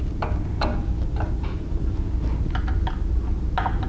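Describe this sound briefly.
Scattered light metallic clicks and clinks of bolts and tools being handled while the belt grinder is bolted back onto its surface grinder mount, over a steady low background rumble.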